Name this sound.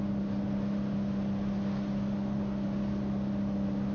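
jet ski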